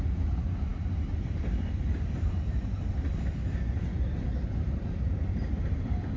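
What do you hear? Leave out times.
Norfolk Southern freight train's covered hoppers and tank car rolling past, steel wheels running on the rails with a steady rumble.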